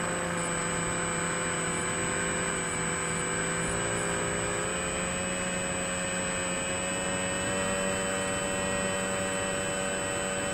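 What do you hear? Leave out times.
RC model plane's electric motor and propeller, heard from a camera on board: the motor starts abruptly.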